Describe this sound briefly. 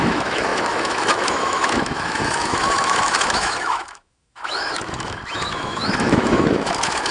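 Onboard sound of a Traxxas Fiesta ST Rally RC car driving hard on rough asphalt: a constant gritty crunch and rattle from the tyres and chassis, with a thin electric motor whine rising and falling as the throttle comes on and off.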